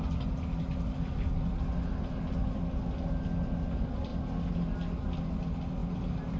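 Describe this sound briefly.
Heavy rain pouring steadily, with a constant low rumble under it.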